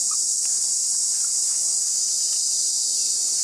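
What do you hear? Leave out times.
Steady, high-pitched drone of an insect chorus, unbroken throughout, with a few faint ticks.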